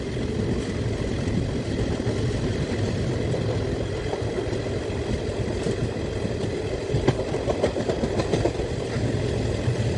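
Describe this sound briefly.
Long freight train of covered BCN wagons running past on the adjacent track at close range: a steady rumble of steel wheels on the rails, with a few sharp clanks from wheels crossing rail joints.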